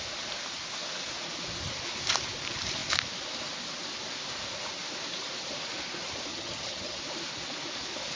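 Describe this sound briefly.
Waterfall's falling water rushing steadily, an even hiss that does not change.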